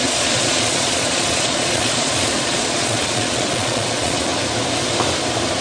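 Onion, garlic and fermented soya bean paste sizzling in oil in a stainless steel wok over low heat as they are stirred with a wooden spatula: a steady hiss.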